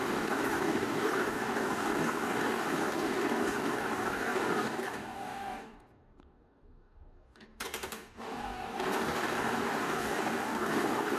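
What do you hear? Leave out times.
Banknote counting machine running $100 bills through its rollers: a steady, rapid mechanical whirr and riffle of notes.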